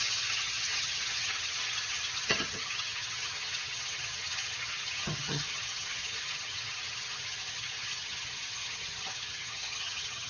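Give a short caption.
Pork belly slices frying in a pan with onions and garlic: a steady sizzle that eases slightly as the meat cools the pan, with a few short sharp knocks scattered through it.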